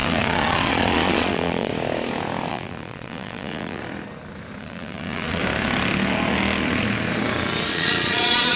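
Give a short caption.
Classic racing motorcycles passing one after another at speed, engines revving up and down through the corner.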